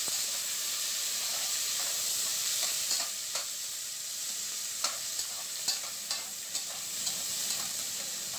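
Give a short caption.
Garlic and chopped tomato sizzling steadily in hot oil.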